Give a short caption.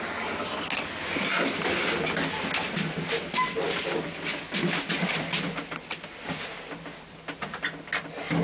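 1994 Schindler passenger lift at work: a run of mechanical clicks and clunks.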